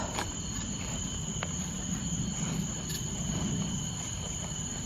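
Night insect chorus of crickets: a steady, high-pitched trilling that runs on unbroken.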